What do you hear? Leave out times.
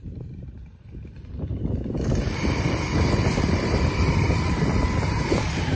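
Powered pole saw cutting overhead tree branches, running in bursts.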